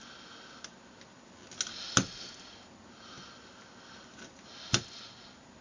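X-Acto knife slitting a ribbon cable apart between its conductors: light scraping cuts, with sharp clicks of the blade about two seconds in and again near the end.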